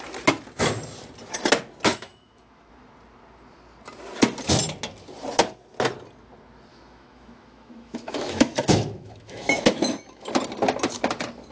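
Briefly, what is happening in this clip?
Metal hand tools clanking and clattering in irregular bursts of sharp knocks, with quieter gaps between.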